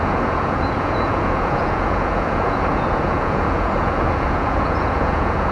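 Steady rushing of water pouring through an old river dam, an even noise that never changes, with a couple of faint high bird chirps.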